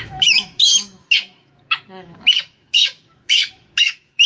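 Baby monkey giving shrill, high-pitched distress cries while being bathed: one long wavering squeal, then a string of short cries about two a second. The cries show fear of the water.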